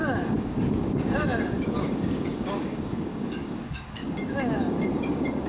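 Steady low rumble of wind buffeting the microphone, with short, high, gliding chirps scattered over it.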